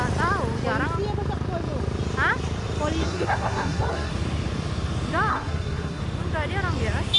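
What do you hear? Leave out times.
Motorcycle engine running steadily on the move.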